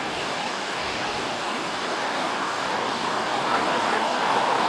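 Steady rushing wash of water and wind along a rocky shore, growing a little louder near the end.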